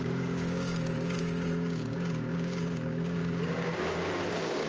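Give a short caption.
Ski-Doo Freeride's 850 E-TEC Turbo R two-stroke twin running at a steady idle.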